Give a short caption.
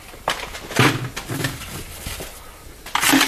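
Coarse, grainy old snow being scooped by hand into a plastic bucket. It makes several separate crunching scrapes and knocks against the plastic, with short pauses between them.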